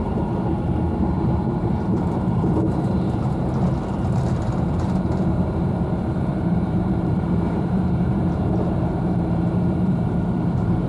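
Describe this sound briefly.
Steady low rumble inside the carriage of a Virgin Trains Class 390 Pendolino electric train running at speed: wheels on the rails and running noise.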